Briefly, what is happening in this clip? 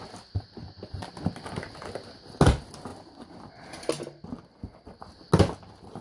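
A knife cutting through old cardboard and the cardboard flaps being scraped, bent and pulled back by hand, with a scatter of small scratches and clicks.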